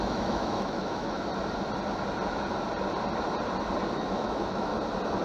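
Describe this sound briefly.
Automatic car-wash cloth brushes rotating and scrubbing against the car body, heard from inside the cabin as a steady, muffled rushing noise over a low hum.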